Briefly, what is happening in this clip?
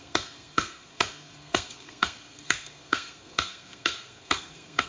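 A large knife chopping into a fresh green bamboo pole.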